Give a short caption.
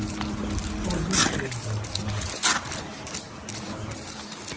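Paintbrush strokes spreading a clear finish over a wooden table top: faint, irregular swishes and scrapes.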